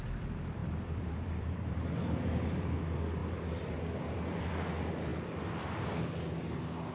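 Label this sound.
engine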